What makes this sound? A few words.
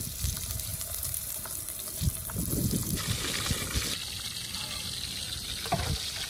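frying, water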